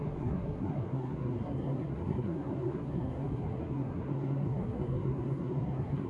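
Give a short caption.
Steady in-flight cabin noise of a jet airliner.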